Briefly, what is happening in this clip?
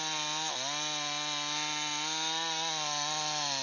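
New West 588 two-stroke chainsaw running at full throttle while bucking a teak log.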